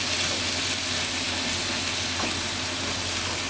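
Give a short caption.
Sliced pork and onions sizzling in a frying pan as they are stir-fried with chopsticks, a steady hiss.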